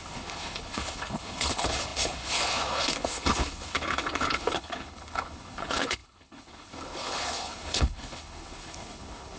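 Rustling and sharp clicks and knocks from hands working a car's rear leather seat, seatbelt buckle and centre armrest. The loudest is a single deep thump about eight seconds in.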